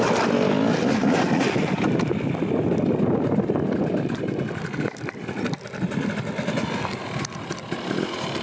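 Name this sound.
motorcycle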